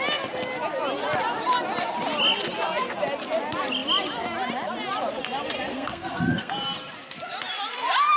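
Several netball players' voices calling and shouting over one another during play, with scattered footfalls on the court.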